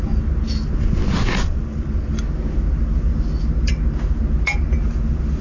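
Glazed ceramic mugs knocking and clinking lightly as they are lifted off a crowded shelf and handled. There is a short scrape about a second in, and one sharper, ringing clink about three quarters of the way through.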